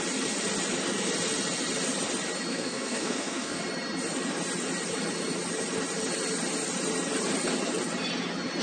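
Flatbed wrecker's hydraulic rear underlift arm extending: a steady hiss with a thin whine from the hydraulic system. It thins briefly about two and a half seconds in and eases off near the end.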